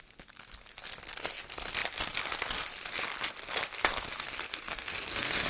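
Clear plastic packaging around packets of diamond-painting drills crinkling and crackling as it is handled and turned over in the hands. It is quieter for about the first second, then a steady, dense crinkle.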